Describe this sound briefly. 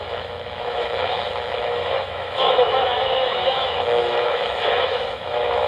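Old-time radio sound: a tinny, narrow-band hiss and static with shifting tones running through it.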